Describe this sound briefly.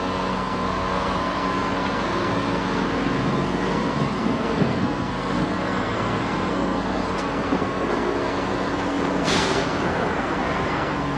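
Diesel engines of a Jordan spreader, powered by a Detroit Diesel, and its pushing locomotive running at idle: a steady mechanical hum with several held tones.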